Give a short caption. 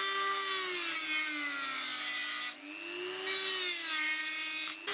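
Handheld rotary tool with a cut-off disc cutting into the plastic shell of a cheap toy drone.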